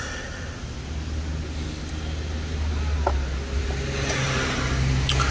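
Low, steady engine rumble that slowly grows louder, with a faint tick or two.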